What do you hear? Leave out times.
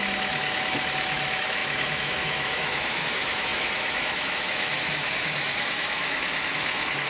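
Homemade band sawmill running, its vertical band-saw blade cutting lengthwise through a teak log with a steady high whine over the machine's drone.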